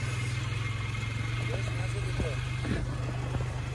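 Polaris Sportsman 500 ATV's single-cylinder four-stroke engine idling steadily, a constant low drone.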